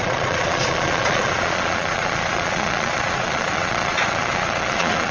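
New Holland T4050 tractor's diesel engine idling steadily, with a few faint clicks.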